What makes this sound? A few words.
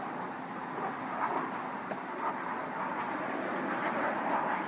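engine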